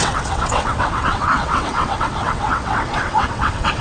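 A dog panting faintly and steadily, about three to four quick breaths a second.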